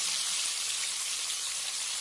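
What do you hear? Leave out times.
Round fish steaks frying in hot oil in a kadai.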